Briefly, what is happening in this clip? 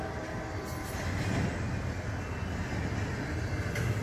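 Diesel locomotives of a Norfolk Southern intermodal train pass while the lead unit sounds its air horn in three long blasts.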